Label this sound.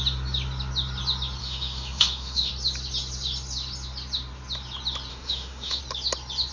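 chirping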